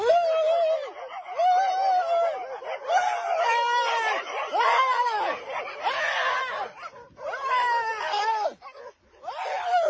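A person screaming in fright as dogs chase a bicycle: repeated high-pitched shrieks and cries that slide up and down, with dogs barking among them.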